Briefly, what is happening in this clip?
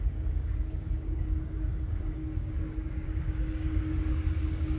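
Boeing 787's jet engines running at taxi power as the airliner turns onto the runway: a steady low rumble with a held hum.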